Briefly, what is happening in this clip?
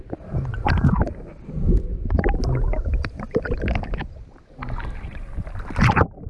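Muffled underwater rumble and water movement from a free diver moving over a rocky riverbed, with many scattered knocks and clicks.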